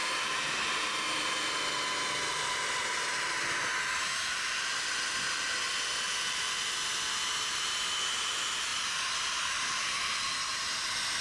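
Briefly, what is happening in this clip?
Small corded power tool spinning a wire brush wheel against a rusty steel truck bed rail, scouring off the rust. It makes a steady high whine whose pitch wavers slightly as the wheel is pressed and moved along the metal.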